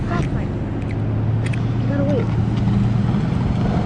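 Road traffic on a wet street: a passing vehicle's low, steady engine hum over tyre noise.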